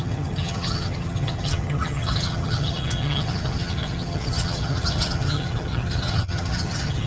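Milk being poured into a mixer-grinder jar of chopped mango, a steady irregular splashing trickle. A low, steady hum runs underneath.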